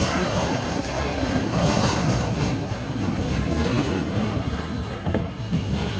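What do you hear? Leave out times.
BNSF intermodal freight train rolling past.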